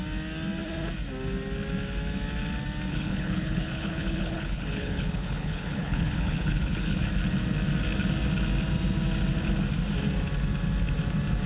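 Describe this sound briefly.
Kawasaki Versys 1000's inline-four engine accelerating hard at high speed.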